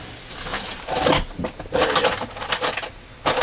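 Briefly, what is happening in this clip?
Objects being handled on a desk.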